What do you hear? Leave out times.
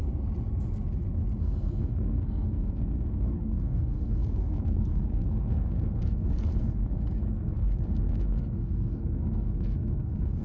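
Car cabin noise while driving: a steady low rumble of the engine and tyres on the road.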